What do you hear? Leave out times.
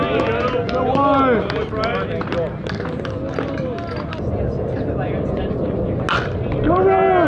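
Shouting and calling from players and spectators across a baseball field.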